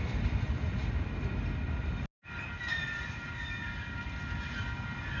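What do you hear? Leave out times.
Long double-stack container freight train rolling past a grade crossing: a steady rumble of wheels and cars.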